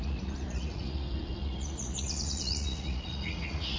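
Birds chirping and singing over a steady low rumble of outdoor ambience, with a quick run of about eight high falling notes about two seconds in.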